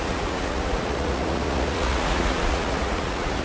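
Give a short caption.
Small sea waves washing over rocks and sand at the shoreline, a steady surf hiss.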